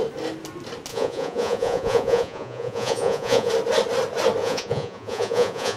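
Feathers being plucked by hand from a white chicken's neck: a quick run of short rasping strokes, starting about half a second in.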